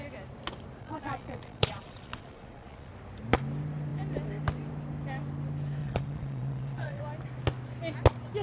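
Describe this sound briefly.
A volleyball being struck by hands during a beach volleyball rally.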